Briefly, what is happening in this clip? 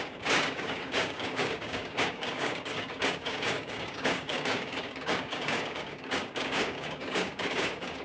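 Motor-driven four-pestle stamp mill pounding red chili pepper: its steel pestles drop into the mortars one after another in a fast, uneven, repeating clatter of thuds and knocks.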